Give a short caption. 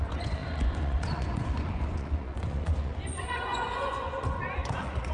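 A futsal ball thudding as it is kicked and bounces on an indoor court floor, with players' shouts and calls among the knocks.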